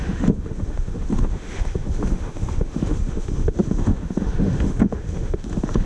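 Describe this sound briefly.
Wind buffeting a body-worn camera's microphone, with a person's footsteps brushing and crunching through dry grass while walking briskly.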